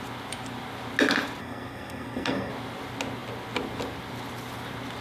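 A few sharp clicks and taps of a screwdriver and small parts as the top-cover screws are taken out of a Honda CB350's Keihin carburetor. The loudest cluster comes about a second in, then single clicks spaced out.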